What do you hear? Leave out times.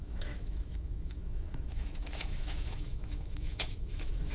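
Paper banknotes being counted by hand: bills flicked and shifted one after another from hand to hand, a run of short, crisp paper rustles and snaps.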